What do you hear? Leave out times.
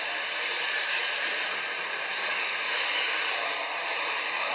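Several electric radio-controlled touring cars racing on a carpet track: a high-pitched whine of motors and drivetrains with tyre hiss, swelling and easing as the cars pass by in turn.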